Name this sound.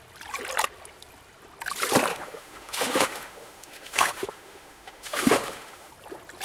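water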